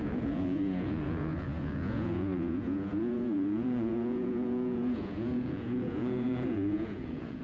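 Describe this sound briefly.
250cc four-stroke motocross bike heard from onboard at race pace: the engine revs up and falls back again and again as the rider accelerates, shifts and rolls off for jumps and corners, over a constant rushing noise.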